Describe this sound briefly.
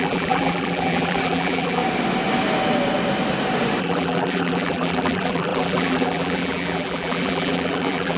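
Daejeon Metro Line 1 train running into an underground station and slowing, its rumble steady throughout.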